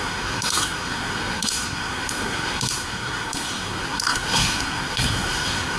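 Computer mouse clicking: about ten sharp, irregularly spaced clicks, many heard as a quick press-and-release pair, over a faint steady hiss.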